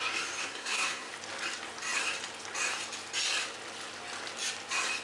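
Metal ladle stirring rice ada through bubbling, thickening jaggery syrup in a metal pot: repeated soft scraping swishes, roughly one or two a second. The syrup is being reduced until nearly all its water has cooked off.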